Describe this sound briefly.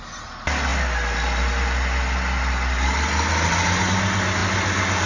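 Diesel engine of a 1994 Cat 950F Series II wheel loader running under load as the machine drives and works its bucket, its speed stepping up and down.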